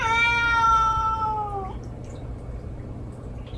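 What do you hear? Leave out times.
Munchkin cat meowing for attention.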